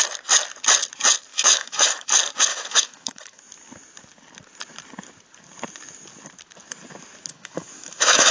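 Footsteps crunching in snow at a steady walking pace, about two and a half steps a second, stopping about two and a half seconds in. Near the end a horse close by gives one short, loud snort.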